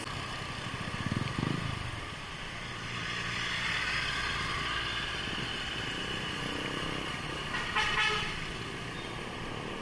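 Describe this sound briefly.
Wind and road noise from a bicycle ride along a town street, with motor traffic passing.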